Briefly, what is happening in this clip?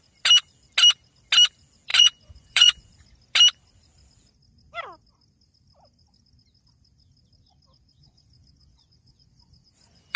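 Grey francolin (teetar) calling.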